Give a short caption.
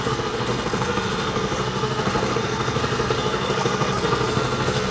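Yamaha PW50's small two-stroke single-cylinder engine running.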